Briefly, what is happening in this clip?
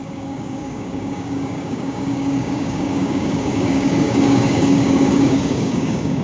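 Taiwan Railways tourist train running through an underground station without stopping.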